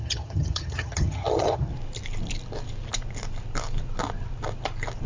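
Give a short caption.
Close-miked chewing and biting of rice and green jackfruit and shrimp curry eaten by hand, with many small crunches and mouth clicks.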